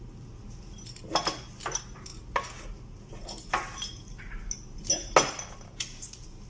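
Aluminium lamp housing and small metal parts being handled on a countertop: about six separate sharp metallic clinks and knocks, the loudest a little past five seconds in.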